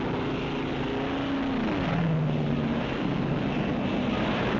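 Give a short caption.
Piston-engine propeller aircraft flying past with a steady engine drone.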